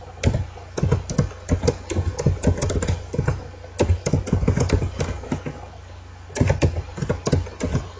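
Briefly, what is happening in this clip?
Typing on a computer keyboard: bursts of quick key clicks broken by short pauses, over a low steady hum.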